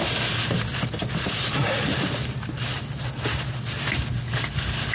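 A plastic bag crinkling, with scattered clicks and knocks, as the fuel filter of a 6.7 Cummins is unscrewed by hand and drawn out into the bag. A steady low hum runs underneath.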